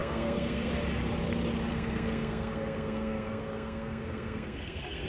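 Road traffic: a motor vehicle's steady engine hum over low road rumble, its pitch sinking slightly before it fades near the end.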